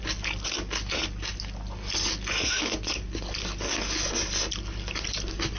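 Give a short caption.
Close-miked eating sounds of two people eating rice, chicken and greens by hand: steady chewing with many short wet clicks and smacks, and a few longer crunchy bursts of chewing.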